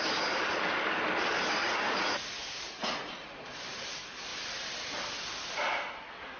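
Loud, steady hissing noise of foundry machinery that cuts off abruptly about two seconds in. Then a quieter background, with a sharp click soon after and a short thud about a second before the end.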